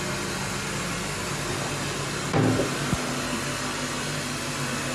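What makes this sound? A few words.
toilet lid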